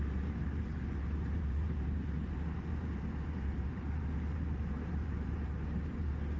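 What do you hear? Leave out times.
Steady low drone of an Airbus A319 cabin in flight, engine and airflow noise, with a few faint clicks.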